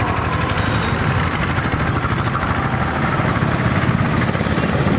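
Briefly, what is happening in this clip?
Street traffic noise: a steady wash of passing vehicles on a town road.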